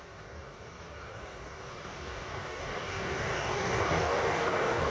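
Electric locomotive-hauled regional passenger train approaching and passing on the nearby track. Its wheel and rail rumble grows steadily louder and is loudest in the last couple of seconds.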